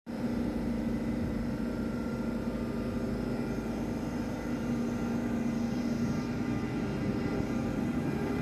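NS electric locomotive pulling slowly away from a standstill, giving a steady electrical hum and whine from its traction equipment and cooling fans, starting abruptly just after the clip begins.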